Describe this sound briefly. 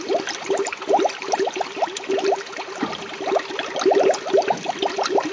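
Water bubbling.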